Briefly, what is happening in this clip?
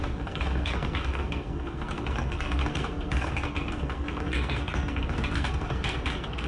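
Continuous fast typing on an NK65 mechanical keyboard with lubed and filmed Gateron Black Ink linear switches, PBT keycaps, a burger mount mod and foam inside. It gives a dense, unbroken stream of deep, thocky key strikes.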